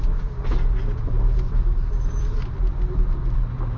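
Inside the cabin of a 2022 Ford Bronco Raptor crawling over a rutted dirt trail: a steady low rumble from its 3.0 L twin-turbo V6 and tyres, with a few light knocks and clicks as it rolls over the ruts.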